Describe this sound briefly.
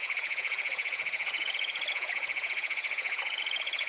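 Nature ambience of calling animals.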